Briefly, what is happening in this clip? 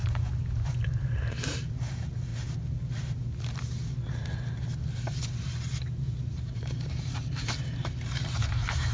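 Paper and card rustling and crinkling, with scattered light clicks and taps, as journal pages and paper embellishments are handled and pressed down, over a steady low hum.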